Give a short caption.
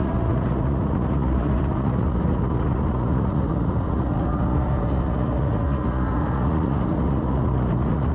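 BMW S1000RR's inline-four engine running at high highway speed, its note drifting slowly up and down in pitch, under heavy wind rush.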